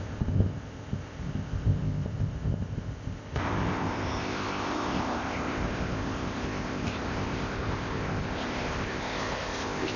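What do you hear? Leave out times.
Outdoor street ambience with road traffic passing, a steady rushing noise whose level changes abruptly several times.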